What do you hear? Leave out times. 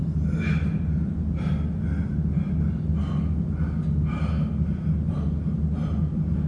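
A man breathing hard in irregular gasping breaths while doing pull-ups, winded from a long bodyweight circuit, over a steady low hum.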